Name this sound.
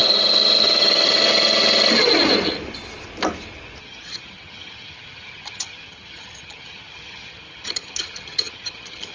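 drill press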